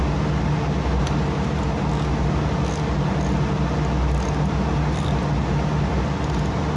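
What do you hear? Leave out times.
Steady low machine hum, with a few faint light clicks from gloved hands fitting a timing belt around its tensioner pulley.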